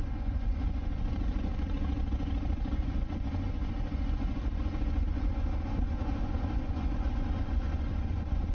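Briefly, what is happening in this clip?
Harley-Davidson Breakout 114's Milwaukee-Eight V-twin running through a Vance & Hines Big Radius exhaust, cruising at a steady, even throttle with no large revs.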